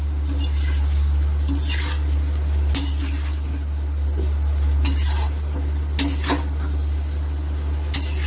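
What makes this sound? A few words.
spatula and pan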